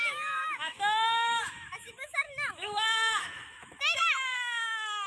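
High-pitched voices, likely children's, shouting in long drawn-out calls of encouragement, the last one falling in pitch near the end.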